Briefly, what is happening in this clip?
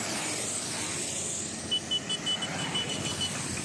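A procession of motorcycles riding past one after another, engines running as they go by.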